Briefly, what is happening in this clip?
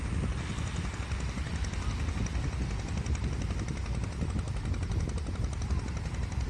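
Wind buffeting the microphone: a loud, steady low rumble that flutters rapidly throughout.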